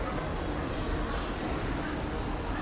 cologne, breite strasse, dumont caree
betriebsames treiben im innenbereich der laden passage, fahrten aud den rolltreppen, modreration einer tierpräsentation
soundmap nrw: social ambiences/ listen to the people - in & outdoor nearfield recordings
2 August 2008, ~14:00